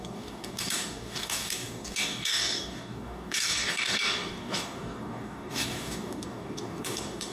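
Parts of a caddy being handled and fitted together: the slotted shelf and its clear mounting plates clack and knock against each other in scattered clicks. A cluster of louder knocks comes around the middle, a few of them with a short ring.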